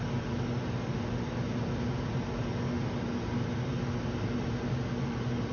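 Steady in-flight cabin noise of a Cirrus SF50 Vision Jet: a constant rush of air and engine noise from its single Williams FJ33 turbofan, with a steady low hum underneath.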